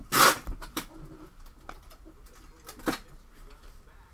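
Chrome trading cards being slid and flicked against each other in the hands as a stack is sorted: a few short swishes, the strongest at the start, about half a second in and about three seconds in.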